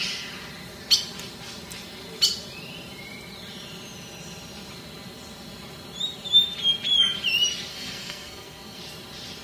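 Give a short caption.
Small birds chirping and calling.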